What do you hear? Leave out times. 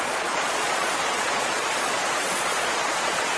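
Waterfall.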